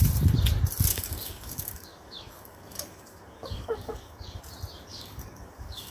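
Domestic hens in garden soil: a burst of rustling and scratching for the first couple of seconds, then a few short, soft clucks about four seconds in.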